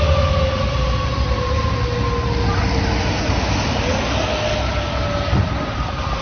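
Fire engine siren winding up quickly and then sliding slowly down in pitch, twice, once at the start and again about four seconds in, over a low rumble of traffic.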